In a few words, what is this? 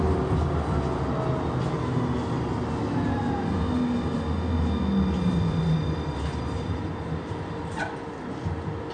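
tram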